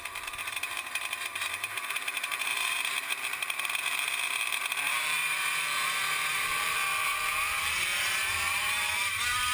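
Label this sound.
quad engine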